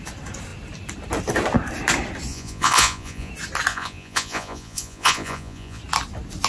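Scattered light clicks and rustling from hands handling the plastic parts of a gel ball blaster, with one sharper click about two and a half seconds in.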